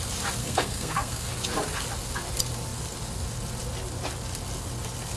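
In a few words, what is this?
sizzling meat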